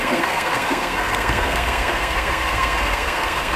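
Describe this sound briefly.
Utility line truck's winch pulling a pull line through a long underground conduit under heavy strain, with the truck's engine running steadily.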